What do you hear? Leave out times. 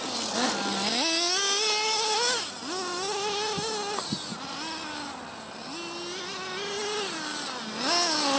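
Small nitro engine of a Losi 2.0 RC buggy being driven hard, revving up and down again and again. Its pitch keeps climbing and dropping with the throttle, with a few short lifts off the gas.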